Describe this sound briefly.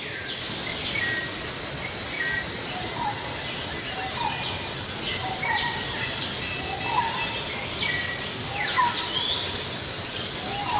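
Outdoor ambience: a steady high-pitched insect drone.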